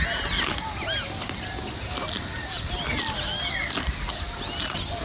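Many birds chirping in short, arching, rising-and-falling calls. Sharp clicks come every half second or so, the sound of a grazing ox tearing grass.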